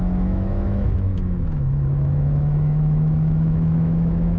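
Subaru WRX's turbocharged flat-four engine droning under way, heard from inside the cabin. Its pitch drops about a second in and again just under two seconds in, then holds steady.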